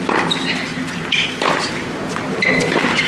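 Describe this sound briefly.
Tennis rally on a hard court.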